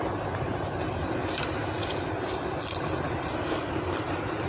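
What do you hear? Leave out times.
Eating rice and curry by hand: small, irregular clicks from chewing, lips and fingers against a steel plate, scattered over a steady low hum.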